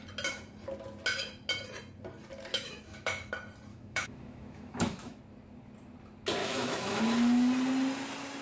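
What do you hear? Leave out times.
Metal ladle scraping and clinking repeatedly against a wok as fried dried chillies, garlic and onion are scooped out into a blender jar.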